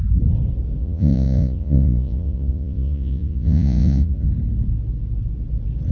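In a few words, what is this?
dog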